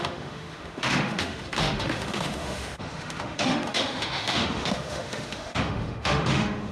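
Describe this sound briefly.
Skateboards on concrete: repeated sharp clacks of boards popping and landing, with wheels rolling between them.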